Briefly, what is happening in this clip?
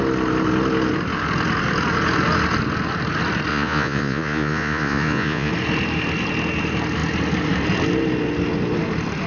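Pickup truck engines running at a slow, steady idle as a lifted Ford Super Duty and a 1957 Chevrolet pickup creep past at walking pace. The drone is steady.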